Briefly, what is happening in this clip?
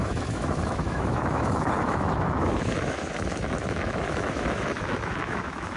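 Strong sea wind rumbling on the microphone, with waves washing against the rocky shore.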